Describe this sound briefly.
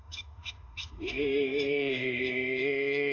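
Mongolian throat singing.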